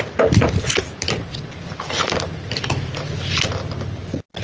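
Irregular clicks, taps and rustles of tarot cards being shuffled and laid out. The line drops out to silence twice, briefly, near the end.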